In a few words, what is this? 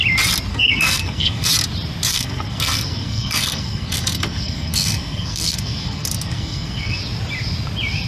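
ratchet wrench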